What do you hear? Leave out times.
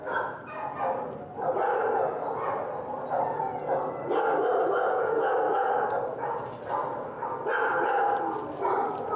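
Dogs barking repeatedly in a shelter kennel, with some yips, the barks dense and overlapping and loudest in several surges.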